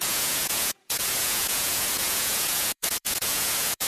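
Television static: a loud, even hiss of white noise that starts just after the beginning and cuts out briefly about a second in and twice near the three-second mark.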